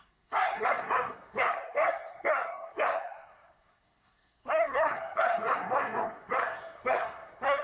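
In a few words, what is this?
dog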